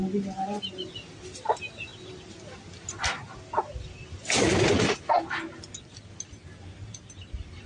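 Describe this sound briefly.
Birds chirping faintly.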